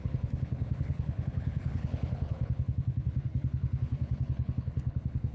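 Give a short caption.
Yamaha Sniper 155's single-cylinder four-stroke engine idling steadily through an MVR1 adjustable aftermarket muffler.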